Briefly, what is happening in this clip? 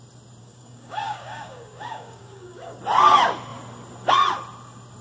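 An animal calling outdoors.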